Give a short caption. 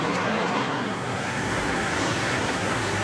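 Loud, steady industrial din of a steel melt shop around an electric arc furnace: a dense, even roar with a low hum under it.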